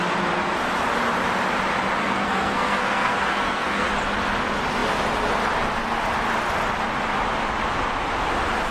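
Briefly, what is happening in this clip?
Steady motorway traffic noise: a continuous rush of cars and trucks passing at speed.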